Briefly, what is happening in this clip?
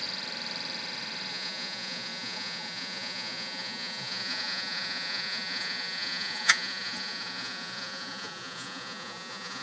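Spin-art machine's electric motor running steadily as it spins a frisbee: a constant whirring hum with a high whine and several steady tones.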